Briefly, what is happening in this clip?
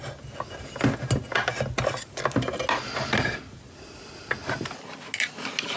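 Irregular small clicks and taps of hands handling a plastic security-camera housing and the metal camera mounting plate inside it.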